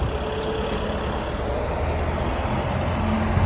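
Flatbed recovery truck's engine running as it drives up the street, a low steady drone whose hum rises a little and grows slightly louder near the end.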